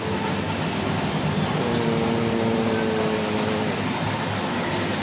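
Steady mechanical noise of tyre-shop machinery, with a steady held hum for about two seconds from around two seconds in, dipping in pitch as it stops.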